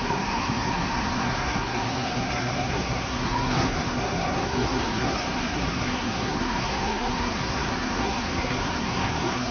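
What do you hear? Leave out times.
Steady machine hum of a powered-up Mazak Multiplex W-200 CNC turning center, with a few steady whining tones. The highest tone drops out and comes back several times.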